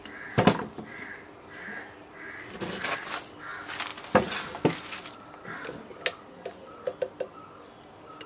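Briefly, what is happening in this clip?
Scattered knocks and metallic clicks of a washing machine motor being handled and turned over on a wooden table.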